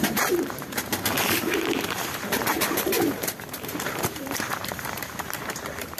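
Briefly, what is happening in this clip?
A flock of domestic pigeons cooing on the ground, with several short bursts of rapid wing-flapping.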